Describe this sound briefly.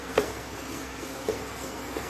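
Wooden spatula stirring grated bottle gourd and sugar in a steel pan, with a few sharp knocks of the spatula against the pan over a steady low hum.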